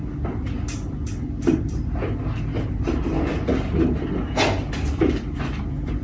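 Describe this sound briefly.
A dog wearing an inflatable cone collar moving about a room with wooden floors, making scattered light clicks and taps.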